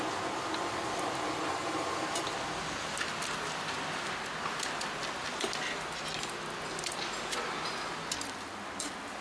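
Steady noise of a large pot of noodles boiling on the stove. Sharp clicks and clinks of wooden chopsticks and a wire-mesh noodle strainer against the steel pot come several times, mostly in the second half.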